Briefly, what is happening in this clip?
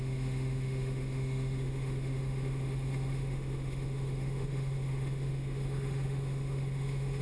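Speedboat engine running steadily at speed, a loud, even drone, with the rush of water along the hull and wake.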